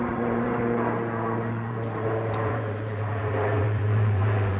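A steady engine drone whose pitch sinks slowly.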